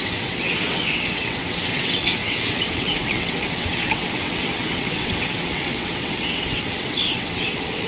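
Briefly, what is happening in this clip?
Outdoor ambience: insects holding two steady high-pitched tones, with frequent short bird chirps and calls over them.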